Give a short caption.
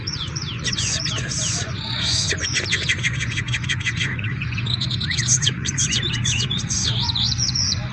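A songbird singing a string of high, quick chirps and rapid trills.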